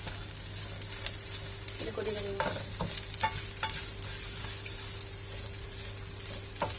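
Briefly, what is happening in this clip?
Tamarind rice sizzling in a non-stick wok while a slotted spatula stirs and tosses it, with scattered clicks and scrapes of the spatula against the pan.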